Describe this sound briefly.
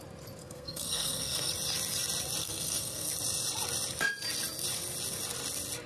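Metal clanks from work on a stone crusher's steel parts.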